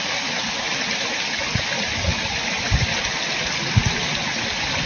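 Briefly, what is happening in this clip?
Fast water rushing steadily down a concrete outflow channel from a reservoir.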